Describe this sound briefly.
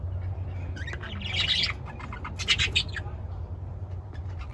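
A flock of budgerigars chirping and chattering in short bursts.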